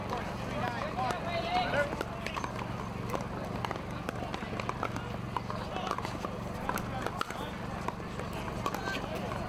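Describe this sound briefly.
Voices of players and spectators talking, with sharp pops of pickleball paddles hitting the plastic ball scattered through. A steady low hum runs underneath.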